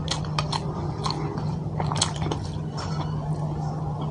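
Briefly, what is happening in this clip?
Close-miked mouth sounds of a man eating rice and spicy fish curry by hand: wet chewing, lip smacks and crisp bites.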